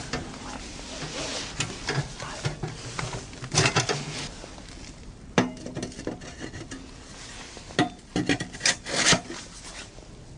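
Sheet-steel pellet stove and its stainless chimney pipe handled and fitted together: metal clanks, knocks and scraping, with a quick run of knocks near the end.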